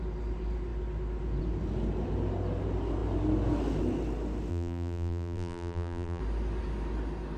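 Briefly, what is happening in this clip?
City street traffic.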